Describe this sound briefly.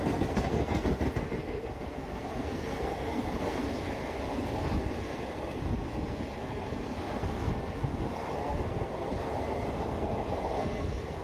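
Passenger train coaches passing at speed close by.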